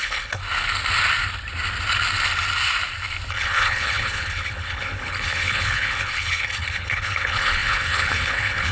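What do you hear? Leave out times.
Skis carving down a groomed piste: a scraping hiss of ski edges on snow that swells and dips with each turn, with wind buffeting the camera's microphone.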